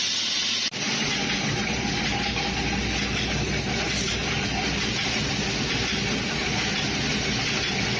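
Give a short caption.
A machine running steadily, with a low hum under a dense, fine clattering rattle.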